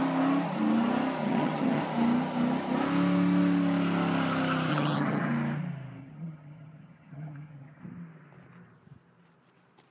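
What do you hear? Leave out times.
A 1997 Ford Mustang GT's 4.6-litre V8 with a dual Mac exhaust rumbles at low revs with a couple of short swells.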